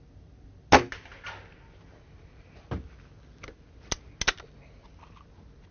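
Walther LGU .22 spring-piston air rifle firing once about half a second in: a single sharp crack with a short ringing tail. Several quick metallic clicks follow as the rifle is handled and its underlever is worked to cock and reload it.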